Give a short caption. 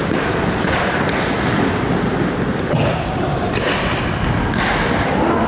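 Ice hockey play: skates scraping across the ice under a steady wash, with about five sharp clacks of sticks and puck scattered through it.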